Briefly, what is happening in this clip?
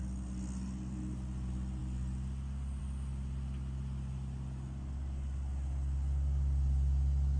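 Bobcat S175 skid steer loader's diesel engine running steadily, its sound rising and falling as the machine works.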